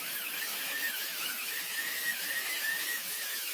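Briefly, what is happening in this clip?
Electric angle polisher with a sanding disc sanding body filler on sheet metal. Its high motor whine wavers up and down as the disc is pressed and moved over the panel.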